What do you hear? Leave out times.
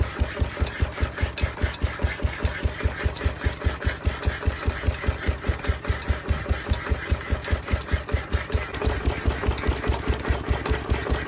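Ruston Hornsby single-cylinder stationary engine running steadily with a fast, even beat.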